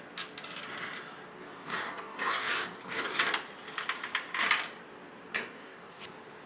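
Steel window grill with a fire-exit panel being handled, its frame and latch rattling, scraping and clicking in a run of short clattering bursts, with the sharpest clicks about three and four and a half seconds in.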